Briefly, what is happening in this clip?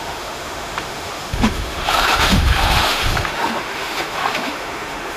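Water sloshing and splashing as a woven bamboo basket is swished and dunked in shallow river water.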